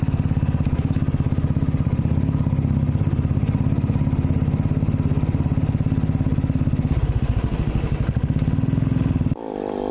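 Motorcycle engine running steadily while riding a dirt road, with a fast, even pulse. About nine seconds in it cuts off abruptly, replaced by a quieter sound with a wavering pitch.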